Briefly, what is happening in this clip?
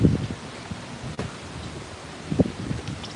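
Wind buffeting and handling noise on a hand-held phone's microphone while walking: a faint, irregular run of soft low thumps and rustles.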